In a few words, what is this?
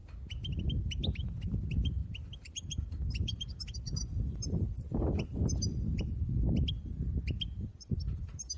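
goldfinch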